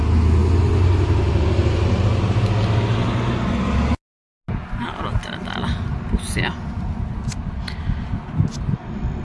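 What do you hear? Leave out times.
Road traffic passing.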